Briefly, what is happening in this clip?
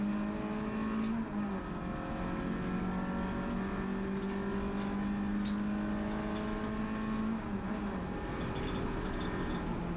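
Renault Clio Sport 182 race car's 2.0-litre four-cylinder engine heard from inside the cabin, running hard at high revs, its pitch falling and climbing again several times through the corners.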